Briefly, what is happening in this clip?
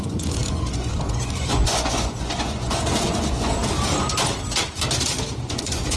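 Industrial twin-shaft shredder running with a steady hum and a high steady whine.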